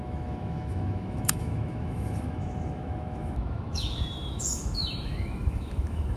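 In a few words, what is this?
bird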